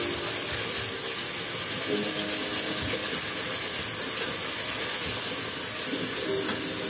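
Facial steamer giving off a steady hiss of steam, cutting off suddenly near the end.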